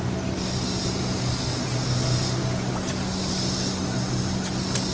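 A steady low motor hum, with a high hiss that swells and fades about every two seconds and a single sharp click near the end.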